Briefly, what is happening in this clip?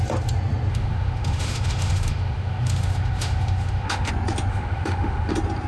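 Handling sounds over a steady low hum.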